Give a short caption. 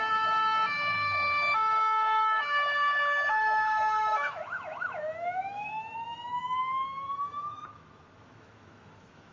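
Fire engine siren sounding a loud hi-lo pattern of alternating tones.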